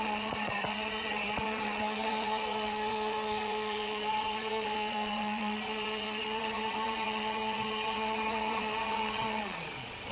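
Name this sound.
power saw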